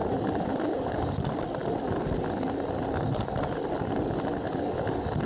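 Plarail toy train running along plastic track, a steady rattling rumble of its motor and wheels with a few sharp clicks, as at rail joints.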